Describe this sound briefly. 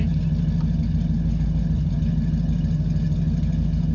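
1956 Chevrolet 150's engine idling steadily.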